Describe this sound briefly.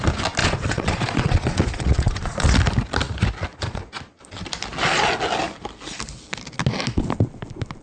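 Cardboard snack box being torn open and a cereal bar's wrapper crinkling, close to the microphone: a run of sharp rips and crackles.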